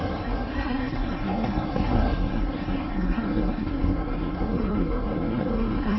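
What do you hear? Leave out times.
Wind on the microphone and shallow surf washing around a wader's legs.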